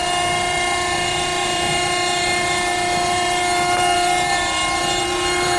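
Steady machine hum at one fixed pitch, with a single faint click a little past three and a half seconds in.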